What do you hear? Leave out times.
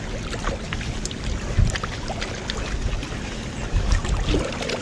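Wind buffeting the microphone over water washing against breakwater rocks, with scattered small clicks.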